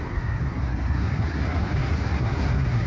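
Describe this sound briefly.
Small waves washing onto a sandy shore, with wind buffeting the microphone in a steady low rumble.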